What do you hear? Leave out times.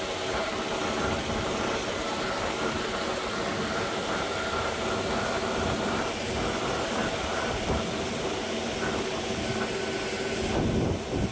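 Diesel engine of heavy road-construction machinery running steadily.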